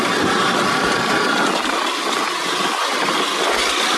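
Motorbike under way with three riders aboard: a steady rushing engine and road noise with a faint thin whine. The bike is straining under the load of the three riders.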